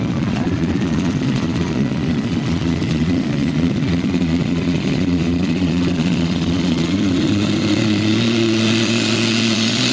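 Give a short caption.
Alcohol-burning super stock pulling tractor engine at full power under load.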